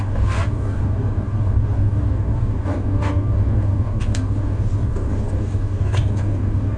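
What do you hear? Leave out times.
Short scrapes of the edge of a thin, flimsy card dragged through damp watercolor paint on paper, coming in scattered little groups, lifting paint to make light rock textures. A steady low hum runs underneath.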